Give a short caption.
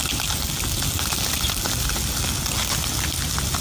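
Small split-wood fire crackling.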